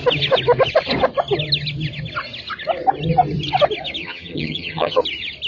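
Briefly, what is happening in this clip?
Grey francolins with their chicks: a continuous, rapid high-pitched peeping from the chicks, with scattered lower clucking calls from the adult birds.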